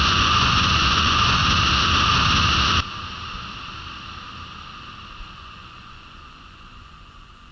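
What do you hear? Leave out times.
Noise outro of an industrial metal track.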